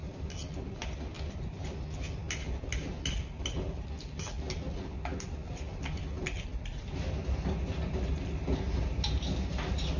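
Metal fork clinking and scraping against a ceramic plate while mashing a ripe banana: a run of irregular clicks that stops about seven seconds in. A steady low hum runs underneath and gets louder near the end.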